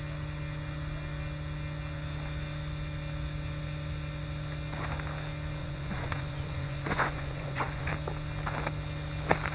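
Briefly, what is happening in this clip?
A steady low electrical-sounding hum with several held tones.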